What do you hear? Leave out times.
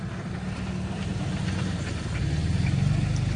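Suzuki Vitara (Escudo/Sidekick) SUV approaching on a wet road, its engine hum and tyre hiss growing steadily louder as it nears.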